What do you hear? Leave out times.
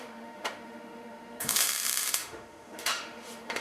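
A few sharp metal clicks and knocks at a bench vise.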